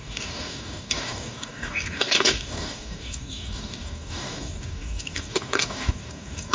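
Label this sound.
snail shells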